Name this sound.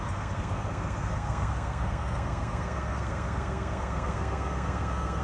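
diesel locomotive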